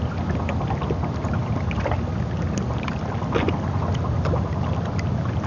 Bd Champlain, Québec, QC, Canada - Port of Quebec City
Recorded with a technica BP4025 audio microphone and an H4n recorder [mono]. Foggy day. Boats can be heard nearby.
28 October 2019, 12:55